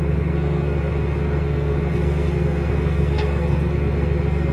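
Massey Ferguson 7725 Dyna-6 tractor's six-cylinder diesel engine heard from inside the cab, running with a steady, even drone.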